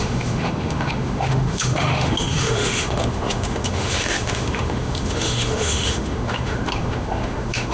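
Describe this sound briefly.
Close-miked chewing of chewy tteokbokki rice cakes in sauce, with wet mouth sounds and many short sharp clicks.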